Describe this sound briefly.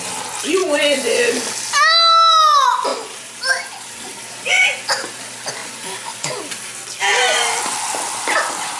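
Kitchen tap running into a sink and splashing over plastic bowls and cups, under children's babble and squeals.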